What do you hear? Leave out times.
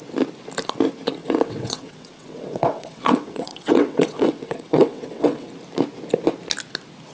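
Close-miked biting and chewing of dry, crunchy clay pieces: sharp crunches and crumbly chewing at an irregular pace, with short pauses between bites.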